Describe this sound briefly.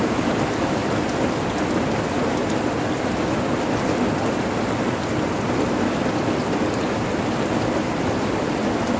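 Steady rain falling, an even hiss with no breaks: the first rain of Typhoon Noru (Karding) arriving.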